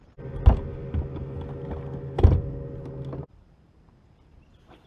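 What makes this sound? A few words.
trolling motor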